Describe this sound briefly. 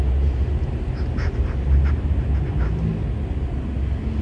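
Domestic cat purring steadily, a low continuous rumble.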